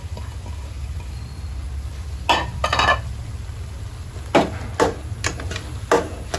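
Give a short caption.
Metal spoon stirring grated coconut into cooked green gram in a large metal pan, knocking and scraping against the pan in irregular clicks.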